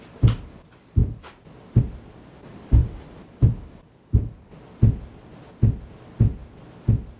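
A series of dull, low thumps, about ten of them, a little less than one a second and not quite evenly spaced.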